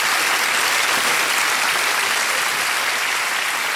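Studio audience applauding, a dense steady clatter of clapping that eases slightly near the end.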